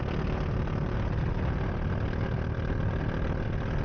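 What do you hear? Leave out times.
Go-kart engine heard from on board, running hard at lap pace.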